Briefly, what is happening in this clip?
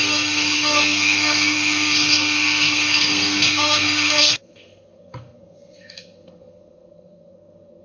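Handheld high-speed rotary tool with a small pointed grinding bit running steadily, shaping an epoxy repair on cast iron, with a constant whine and gritty hiss.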